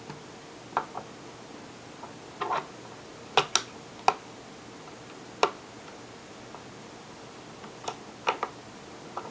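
Sharp small metal clicks and taps, about a dozen in short clusters, as a round cap is fitted into the socket of a Nikon MF-11 data back and the Nikon F2 camera body is handled.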